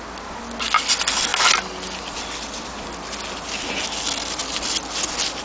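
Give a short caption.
Handling noise.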